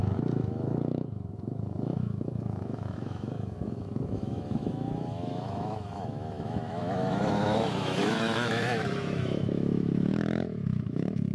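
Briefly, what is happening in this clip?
Motocross dirt bike engine revving hard as the bike passes close over a jump.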